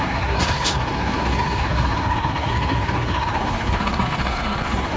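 Semi truck's diesel engine idling steadily under a thin high whine, with two short air hisses from the air system just under a second in.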